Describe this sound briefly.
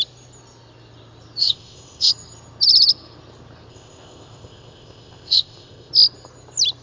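Reed bunting singing.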